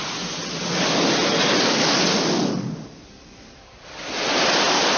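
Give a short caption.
Jet noise from a Sea Harrier's Rolls-Royce Pegasus engine in two swells.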